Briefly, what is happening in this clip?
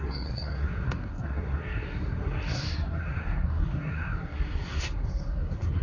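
A crow cawing in a quick series of about five short calls, with a few sharp clicks and a steady low rumble underneath.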